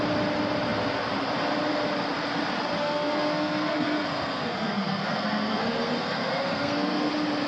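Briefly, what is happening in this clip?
2013 Western Star 4900EX semi truck's Cummins ISX15 six-cylinder diesel running, loud and steady over a rushing noise.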